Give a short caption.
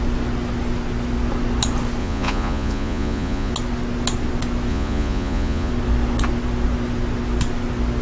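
Computer mouse buttons clicking, about ten sharp single clicks at irregular intervals, as the 3D view is dragged and rotated. A steady low hum runs underneath.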